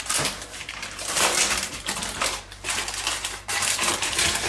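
Baking parchment paper rustling and crinkling in a string of uneven short bursts as hands lift it to roll a filled potato sheet over on a baking tray.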